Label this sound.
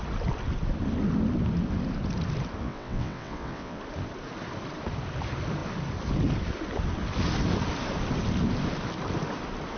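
river water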